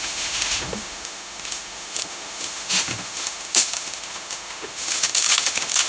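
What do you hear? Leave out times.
Elephant bulls feeding on a felled black thorn tree: branches and twigs crackling and snapping as they are broken and stripped.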